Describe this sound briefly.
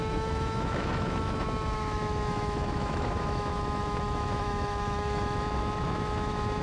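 Yamaha R6's inline-four engine running at high revs under way, its high pitch held and slowly climbing.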